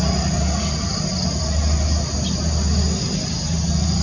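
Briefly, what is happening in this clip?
Steady chorus of insects: a continuous high-pitched trill at two pitches, over a low rumble, with a few short chirps late on.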